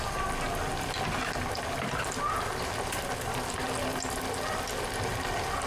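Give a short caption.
A battered slice of menjes (okara tempeh) frying in hot oil in a pan: a steady sizzle with many small scattered pops and crackles.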